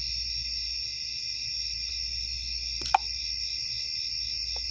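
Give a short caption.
A steady chorus of crickets or similar insects.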